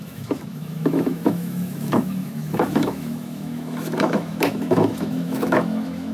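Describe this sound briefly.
Dry branches knocking and clattering as they are handled on a wooden workbench.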